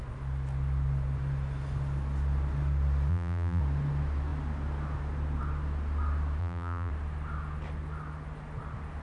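A bird calling about six times in quick succession, roughly two calls a second, over a steady low rumble that is the loudest sound throughout.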